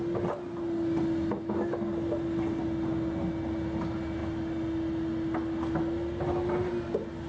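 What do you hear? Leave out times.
Workshop machinery running with a steady, slightly wavering whine, mixed with scattered knocks and taps of hand work in the shop.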